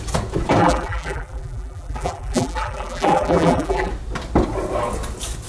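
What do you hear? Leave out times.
Irregular knocks, clicks and rustles of someone handling craft supplies, getting out and opening a new cutting mat, over a faint steady low hum.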